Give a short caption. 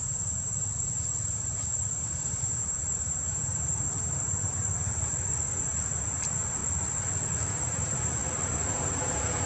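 Outdoor ambience: a steady, high-pitched insect drone over a low rumble that swells and fades.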